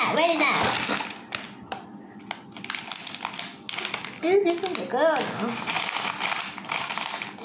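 Clear plastic bag of small toy-brick pieces crinkling and rattling as it is handled, with a child's short wordless vocal sounds at the start and again about halfway.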